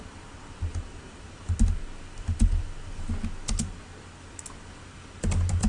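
Computer keyboard keystrokes, entering dimensions for a box being drawn in CAD software: separate clicks with dull thumps, spaced irregularly, with a quick run of several keys near the end.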